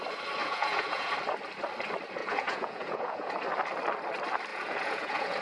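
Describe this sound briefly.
Alpine coaster sled running along its steel tube rails: steady rolling noise from its wheels on the track, with many small rattling clicks throughout.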